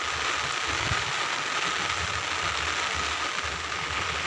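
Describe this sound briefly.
Rain falling steadily on an open umbrella held overhead, a dense, even crackle of drops on the canopy.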